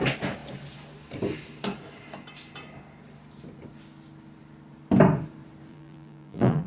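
A few scattered knocks and clunks of objects being handled. The two loudest come near the end, about a second and a half apart, over a faint steady hum.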